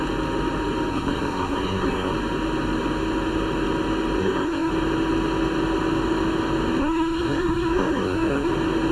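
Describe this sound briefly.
Steady hiss with a constant low electrical hum, unchanging throughout.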